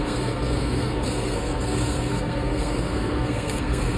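Wood lathe running while 180-grit sandpaper is held against the spinning spindle: a steady sanding hiss over a low, even motor hum.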